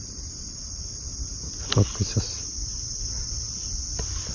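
Steady high-pitched shrilling of an insect chorus, with a few short knocks about two seconds in and two faint clicks near the end.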